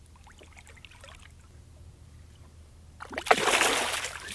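A splash in the water: a loud, sudden rush of splashing about three and a half seconds in that fades over about a second, after faint trickling.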